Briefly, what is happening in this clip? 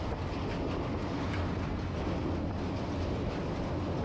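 Road traffic heard from a moving vehicle as loaded diesel tipper trucks pass close by. A continuous engine and tyre rumble runs throughout.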